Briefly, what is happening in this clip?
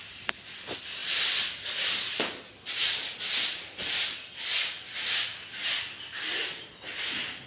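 Grass broom sweeping a bare concrete floor gritty with sand.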